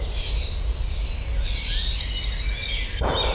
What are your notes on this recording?
trying to catch (the sound of) a flock of escaping starlings, at the edge of Bażantarnia forest and golf resort, forest ambience, (Sony PCM D40, DPA4060)